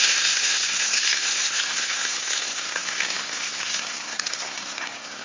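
Lamb pieces sizzling in hot fat in a large cauldron over a fire as they are turned and lifted out; a burst of sizzling swells just after the start and slowly dies away, with scattered pops.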